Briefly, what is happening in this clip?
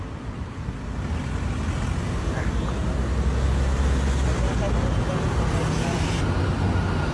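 Steady road traffic noise from cars and other motor vehicles passing close by on a multi-lane road.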